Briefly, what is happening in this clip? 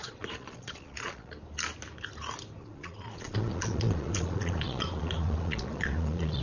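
A Doritos tortilla chip bitten and chewed close to the mouth.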